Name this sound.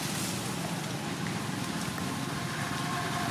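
traffic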